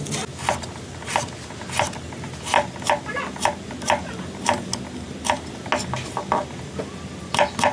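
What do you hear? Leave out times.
Chef's knife chopping on a wooden cutting board.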